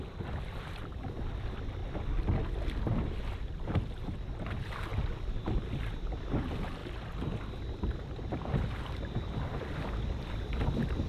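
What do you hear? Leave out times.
Wind buffeting the microphone on a moving kayak, with irregular splashes of water.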